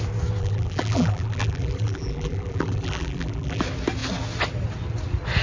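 Tennis rally: two loud, sharp racquet-on-ball hits close by, about three seconds apart, with fainter hits from the far end of the court between them. Shoes scuff on the court surface, over a steady low hum.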